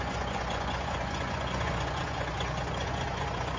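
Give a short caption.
Semi-truck's diesel engine idling steadily, an even low drone with a constant higher tone above it.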